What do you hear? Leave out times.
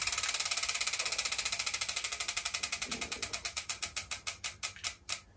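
Rear-wheel freehub pawls ratcheting as the bike's rear wheel freewheels. A fast, continuous run of clicks slows into separate clicks spaced further and further apart.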